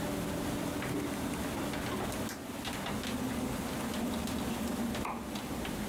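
Scattered light clicks and knocks of cable lugs and terminal hardware being handled while a bank of 6-volt batteries is wired in series, over a steady low hum.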